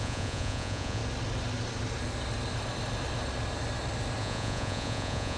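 Ford Bronco's engine idling steadily, heard up close in the open engine bay, with a strong low hum under a wide whooshing noise of the fan and belts.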